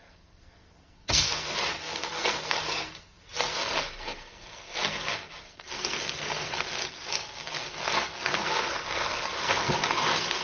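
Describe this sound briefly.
Dry, charred matchsticks rustling and crunching as handfuls are dropped onto a heap, in uneven swells.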